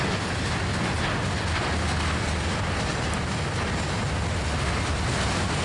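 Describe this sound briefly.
CSX double-stack intermodal freight train's well cars rolling past: a steady rumble of steel wheels on rail.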